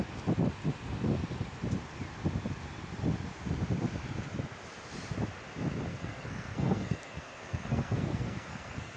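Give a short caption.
Wind gusting irregularly across a phone microphone, with the steady rushing hiss of a river flowing around boulders underneath.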